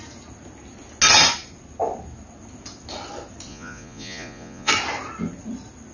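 A metal slotted spoon clanking and scraping against an aluminium kadai while noodle cakes are stirred in broth. Two sharp loud clanks, about a second in and again about four and a half seconds in, with lighter knocks and scrapes in between.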